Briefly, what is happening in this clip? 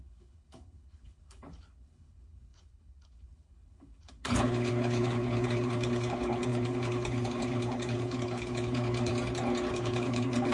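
A few light handling clicks.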